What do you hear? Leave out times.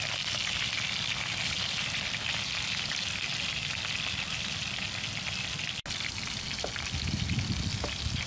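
Food sizzling as it fries in oil in a pan on a portable gas stove, a steady hiss.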